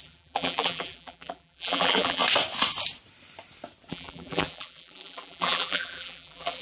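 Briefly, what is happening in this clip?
A plastic cat track-ball toy being nosed and pawed by a pug puppy: the ball clatters and rolls around the plastic track in spurts with short pauses, mixed with the puppy's sniffing at the holes.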